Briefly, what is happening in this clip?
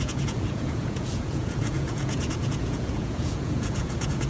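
Orange felt-tip marker scratching across paper in many short back-and-forth strokes as it colours in, faint, over a low steady hum.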